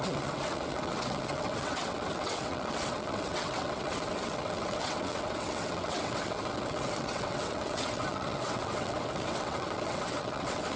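Dump truck's diesel engine idling steadily, with scattered short scrapes and knocks from shovels digging into its load of sand.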